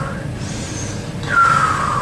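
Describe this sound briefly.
A woman breathing heavily through a held deep stretch.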